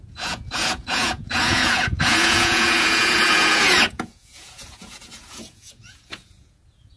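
Power drill driving a wood screw through a wooden seat slat into the frame: a few short bursts, then one continuous run of about two and a half seconds that stops abruptly.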